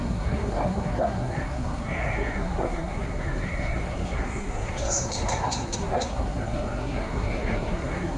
the beach was crowded this day. plenty of people talking, playing games, kids running about, dogs barking. the intense voice of the crowd was to be heard on the other bank of the lake as well. highly reverberated, muted yet a interesting sound texture. conversations of strollers and hyped birds in the park behind me.